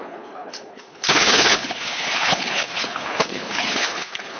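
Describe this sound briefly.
An MG15 machine gun in 8mm Mauser firing about nine short full-auto bursts at a very high rate of fire, around 1100–1200 rounds a minute.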